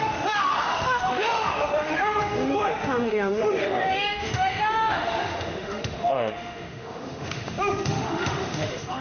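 Overlapping voices of many students talking and calling out, with volleyballs repeatedly smacking off hands, walls and the wooden gym floor in sharp, scattered thuds.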